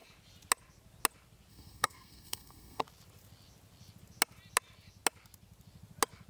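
A large kitchen knife chopping the claw tips off chicken feet on a wooden stump chopping block: about ten sharp chops at an uneven pace.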